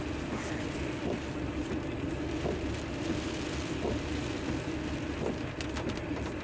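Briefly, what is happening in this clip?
Car driving slowly, heard from inside the cabin: a steady low rumble of engine and tyres.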